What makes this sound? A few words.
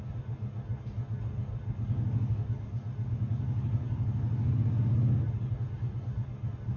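vehicle engine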